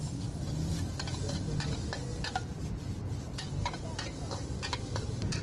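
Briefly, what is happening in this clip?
Pad thai stir-frying in a wok: a metal spatula scrapes and clanks against the wok again and again over a steady sizzle of frying noodles.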